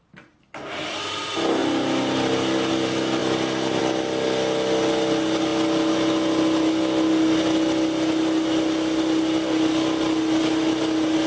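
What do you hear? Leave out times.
Small bench metal lathe switched on with a click or two.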